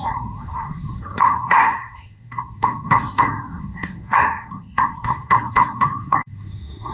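Ginger being pounded in a metal mortar with a pestle: about fourteen sharp, uneven strikes, each with a short metallic ring, stopping about six and a half seconds in.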